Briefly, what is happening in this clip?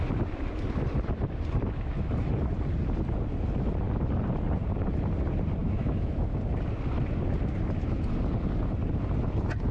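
Wind buffeting a mountain-bike rider's small camera microphone at riding speed. It makes a steady, loud rushing rumble, with scattered small clicks and rattles from the bike over rough ground.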